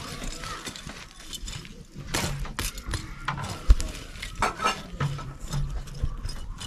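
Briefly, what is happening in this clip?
Irregular clatter of dishes and cooking utensils: sharp clinks and knocks at uneven intervals.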